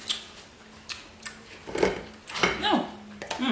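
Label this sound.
voice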